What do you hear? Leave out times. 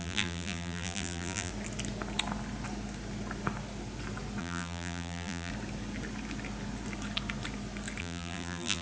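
Maltese dog chewing a dried pig-ear slice.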